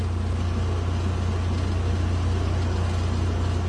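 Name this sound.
hum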